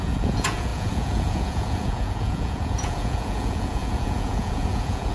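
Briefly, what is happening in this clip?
MAN 26.320 truck's six-cylinder diesel engine idling steadily while it drives the hydraulics of the Palfinger PK12000 loader crane as the boom is raised and extended. A few sharp clicks or knocks sound over it, four in all.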